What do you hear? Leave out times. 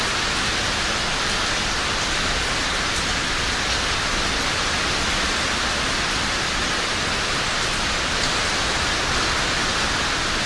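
Steady rain falling, an even, unbroken hiss of rainfall that neither builds nor eases.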